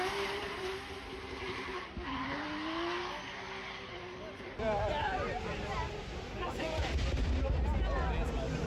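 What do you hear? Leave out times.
Drift car engine revving up and down in quick repeated swings as the car slides, with tyre squeal.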